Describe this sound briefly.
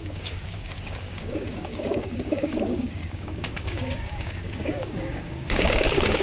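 A flock of domestic pigeons cooing, with bursts of wing flapping.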